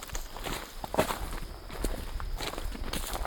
Follow tribal hunters walking on mountain trail, Ancient tribal mountain road, stream